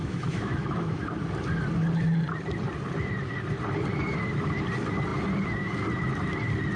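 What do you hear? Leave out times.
Water rushing past a Hobie 18 catamaran's hulls under sail at speed, with wind buffeting the microphone; steady throughout. A thin high whistle wavers above it, coming and going.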